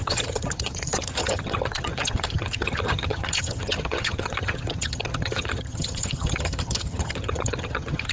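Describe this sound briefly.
Chewing and mouth-smacking while eating rotisserie chicken, a continuous run of short sharp clicks.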